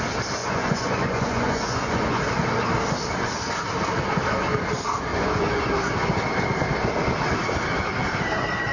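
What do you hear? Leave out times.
Metro-North electric commuter train approaching, its rolling noise growing louder.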